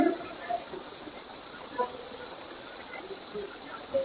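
A steady high-pitched tone that runs unbroken over faint room noise.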